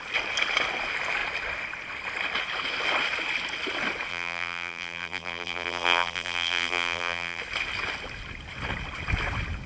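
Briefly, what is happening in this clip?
Small waves lapping and splashing in shallow water.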